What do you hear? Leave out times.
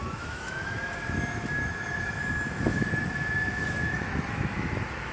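DaDee Mantis front-loader garbage truck's hydraulics whining with the engine, the pitch gliding up and down as the lift arms and container are worked over the cab and lowered.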